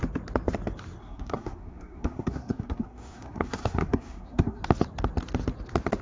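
Typing on a computer keyboard: quick, irregular keystroke clicks, several a second, with short pauses between runs.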